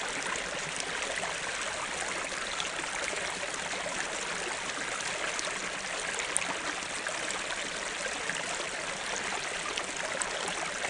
hoscheid, small stream schlänner
A second recording of the small stream Schlänner, here at a different place in the valley.
Hoscheid, kleiner Fluss Schlänner
Eine zweite Aufnahme vom kleinen Fluss Schlänner, hier an einer anderen Stelle des Tals.
Hoscheid, petit ruisseau Schlänner
Un deuxième enregistrement du petit ruisseau Schlänner, pris à un autre endroit dans la vallée.
Projekt - Klangraum Our - topographic field recordings, sound objects and social ambiences
Luxembourg